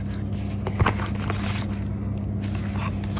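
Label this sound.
packaging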